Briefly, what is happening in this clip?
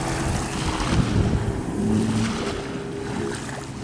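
Hannibal 4.5 m speedboat running at speed close by: an engine drone under the rushing hiss of its spray, with wind on the microphone.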